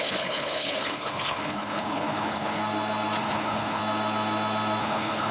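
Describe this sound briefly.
Electric centrifugal juicer running as it juices figs.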